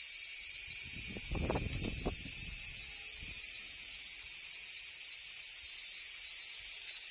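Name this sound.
insects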